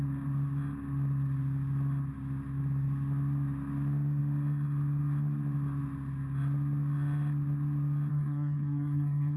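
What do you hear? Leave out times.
Jet ski engine running under way.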